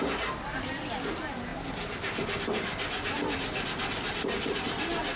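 Fingers rubbing along the folded edge of a sheet-tin box, a steady scratchy rubbing with several short ticks in the second half.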